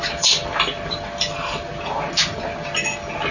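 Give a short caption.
Forks clinking and tapping against ceramic plates during a meal.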